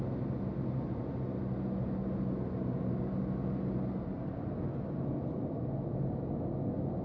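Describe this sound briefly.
Road noise of a moving car: a steady rumble of tyres and engine.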